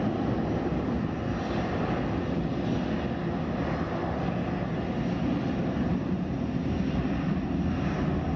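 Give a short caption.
Jet engines of a Boeing 737 climbing away after takeoff, a steady distant rumble.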